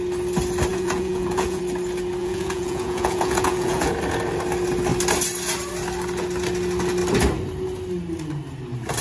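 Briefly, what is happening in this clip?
Rear-loader garbage truck's engine running at raised revs for the packer hydraulics.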